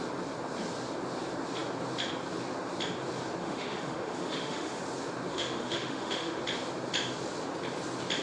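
Whiteboard duster wiping across a whiteboard: a series of short rubbing strokes, coming quicker in the second half, over a steady background hiss.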